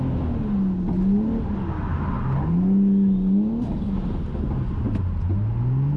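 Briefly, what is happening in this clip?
Toyota Mark II JZX100's straight-six engine, heard from inside the cabin while drifting, its revs rising and falling over and over as the throttle is worked through the slides.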